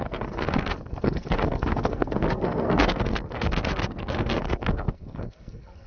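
Wind buffeting the microphone in loud, gusty rushes that die down near the end.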